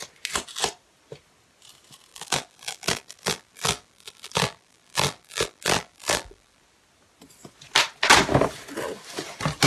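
A pen tip scraping and slicing through the packing tape on a cardboard shipping box, in a dozen or so short strokes. Near the end comes a louder stretch of cardboard rustling and tearing as the box is pulled open.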